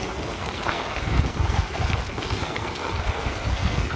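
Small wind-driven waves lapping and splashing against a rocky lakeshore, with wind gusting on the microphone as a low, uneven rumble.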